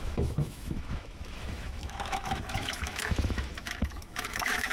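Hands handling gear and fish: scattered light clicks, knocks and rustling as a fish is lifted out of a plastic tub, with a louder cluster of knocks near the end.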